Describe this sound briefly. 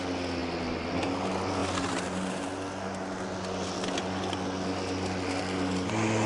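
Milwaukee M18 FUEL 21-inch battery-powered mower's motor running under cutting load.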